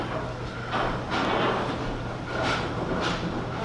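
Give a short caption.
Candlepin bowling alley din: balls rolling on the lanes and pins knocking down, with several sharp knocks over a steady rumble, and people talking in the background.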